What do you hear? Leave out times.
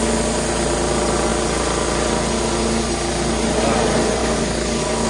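Pressure washer running steadily while its rotary surface cleaner is pushed over wooden deck boards, with the hiss of the high-pressure water jet under the cleaner's hood.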